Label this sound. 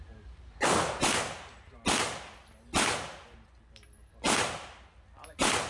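gunshot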